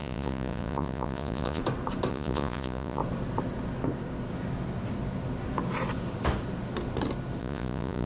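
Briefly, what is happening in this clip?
Steady low hum of pizza-kitchen machinery.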